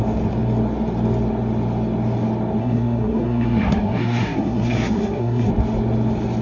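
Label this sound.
sponge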